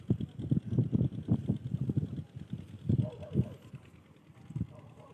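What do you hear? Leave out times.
Water sloshing and splashing close to the microphone as someone wades beside a fish net.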